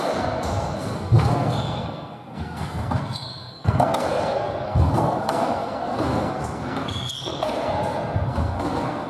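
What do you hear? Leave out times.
Squash57 (racketball) rally: racket strikes and the ball hitting the walls and floor, many sharp knocks in an irregular rhythm. Short high squeaks of shoes on the wooden floor and running footsteps come in between.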